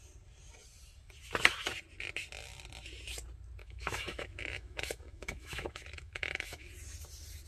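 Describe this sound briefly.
Glossy pages of a paperback sticker activity book being turned and handled: a run of short paper rustles and crinkles.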